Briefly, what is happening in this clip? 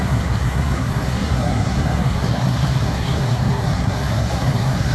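Bizon Rekord Z058 combine harvester at work, its diesel engine running steadily at working revs along with the machinery's whir as it drives past.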